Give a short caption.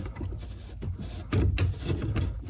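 Hand-handling noise of fitting a mount and threading a thumb screw: light rubbing with scattered small clicks and knocks.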